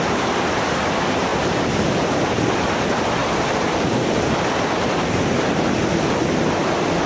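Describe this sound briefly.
Steady wind rush over the microphone of a camera on a moving motorcycle, with a faint steady engine tone beneath it.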